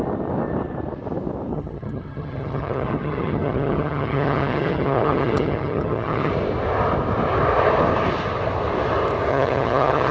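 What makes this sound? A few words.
jet engine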